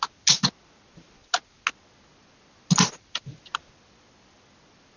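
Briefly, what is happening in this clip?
Computer keyboard keys clicking, about a dozen sharp keystrokes in small irregular clusters with pauses between.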